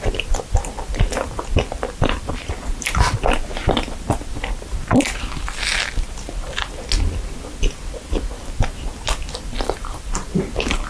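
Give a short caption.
Close-miked eating of desserts: a person biting and chewing, with many crisp crunching and crackling bites.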